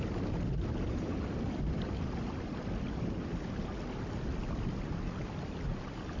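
A rolling thunder rumble slowly dying away under a steady hiss of rain.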